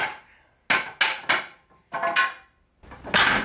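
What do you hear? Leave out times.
A hammer striking wood in an uneven series of about a dozen sharp blows, some in quick pairs.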